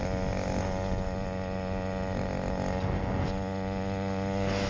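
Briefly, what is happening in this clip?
Small two-stroke engine of an 80cc motorized bicycle running at a steady cruising speed, its pitch holding nearly constant with slight wavering.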